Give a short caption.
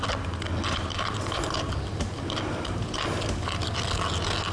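Glass stirring rod scraping and clicking against the inside of a plastic beaker while mixing soil into distilled water, a quick, irregular run of small gritty scrapes and ticks.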